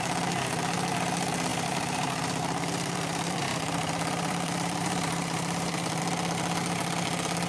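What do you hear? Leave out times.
Small dragster's engine idling steadily, at an even pitch with no revving.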